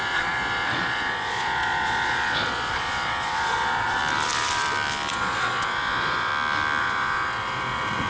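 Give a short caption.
Small handheld electric clippers buzzing steadily as they trim the wool around a sheep's tail and hind leg, the final grooming touches before showing.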